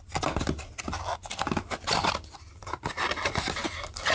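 Small cardboard box being opened and handled: scattered scrapes and sharp clicks of the card stock, then a longer rustle near the end as a card in a plastic sleeve is drawn out.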